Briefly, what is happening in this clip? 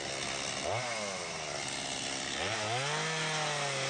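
Stihl two-stroke chainsaw with a narrow carving bar cutting into a wooden sculpture at high revs.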